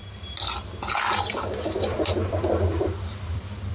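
Metal spoon scraping and tapping against an iron bowl as ground powder is tipped in, with one sharp clink about two seconds in.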